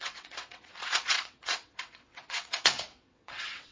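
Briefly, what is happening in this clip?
Rapid clicking and clacking of a plastic 3x3 Rubik's cube as its layers are turned fast one-handed, in quick runs of turns broken by short pauses.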